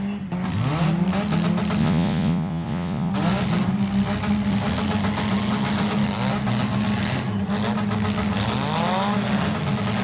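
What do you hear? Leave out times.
Several four-cylinder demolition derby cars revving hard, their engines rising and falling in pitch over and over and overlapping as they push and ram into each other.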